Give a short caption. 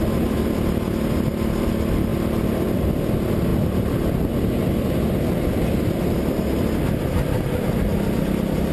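Kart engine running hard, heard right on board the kart, its pitch falling and rising as the kart slows for corners and accelerates out again.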